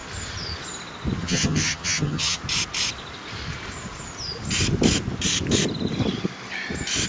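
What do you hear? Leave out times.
Spray can of easing oil being squirted in a series of short bursts.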